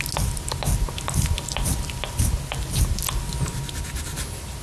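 Fingertips tapping and dabbing at a clear plastic glitter palette: irregular light clicks, about two or three a second, over soft handling noise.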